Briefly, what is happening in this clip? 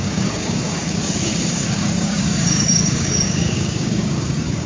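Steady low outdoor rumble.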